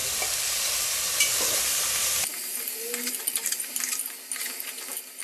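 Goat trotters sizzling as they roast in hot oil in a pressure cooker. About halfway through, a metal spoon starts stirring them, clicking and scraping against the pot.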